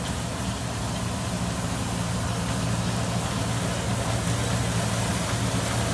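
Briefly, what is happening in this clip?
John Deere combine harvester cutting rapeseed, its engine and threshing machinery running steadily and growing louder as it approaches.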